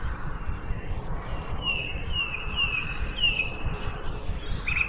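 Birds chirping: a few short falling chirps, then a quicker run of chirps near the end, over a steady low rumble.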